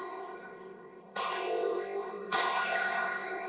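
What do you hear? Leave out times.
Church bells from a five-bell set in slightly sharp F, cast in 1957 by Angelo Ottolina, being rung.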